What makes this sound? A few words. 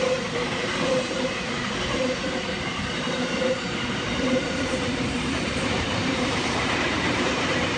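freight train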